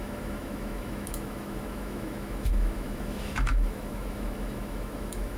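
Computer keyboard and mouse clicking at a desk: a few scattered light clicks and two louder dull thumps near the middle, over a faint steady hum.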